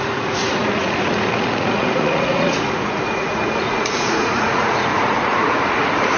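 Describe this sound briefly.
New Flyer E40LFR electric trolleybus driving on overhead-wire power over steady road noise, its traction motor whine slowly falling in pitch as it slows into the stop.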